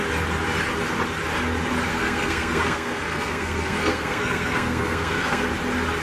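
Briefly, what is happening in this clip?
Loaded iron-ore train passing: its GDU hopper wagons' steel wheels running steadily over the rails, a continuous even noise with a low steady hum underneath.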